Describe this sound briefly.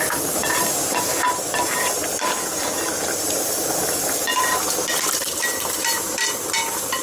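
A plastic spoon scraping and knocking around a steel frying pan, each knock leaving a short metallic ring, over a steady sizzle.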